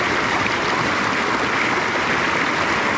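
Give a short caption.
Fast river running over boulders: a steady, dense rush of water with no pauses.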